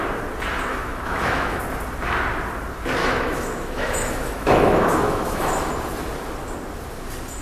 Weymouth, UK - inside St Catherines chapel
Walking around with a dog on a lead inside St Catherines chapel. The recorder was placed on a ledge in the Eastern window, microphones facing inwards, horizontally. Tascam DR05X and editing done in Audacity.